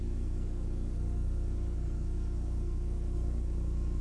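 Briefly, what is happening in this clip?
Steady machine hum with hiss, made of several fixed low tones.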